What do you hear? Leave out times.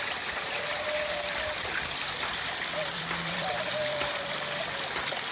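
Steady hiss like trickling running water.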